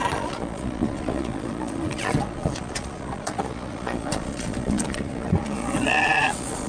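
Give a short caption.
Sheep bleating inside a livestock truck, about five separate calls.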